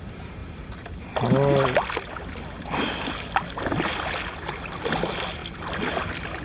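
Water splashing and dripping around a sea kayak's paddle and hull in irregular bursts, with a short wordless voice sound about a second in.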